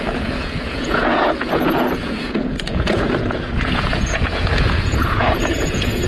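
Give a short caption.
Mountain bike descending a dirt and loose-stone trail at speed: tyres rolling over the ground, the bike rattling and knocking over bumps, with wind buffeting the microphone.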